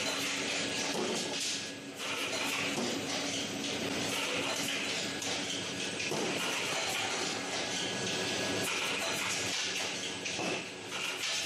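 Automatic bottle capping machine and conveyor of a capsule packing line running, plastic bottles clattering along: a continuous rattle of quick clicks and knocks over a steady mechanical hum.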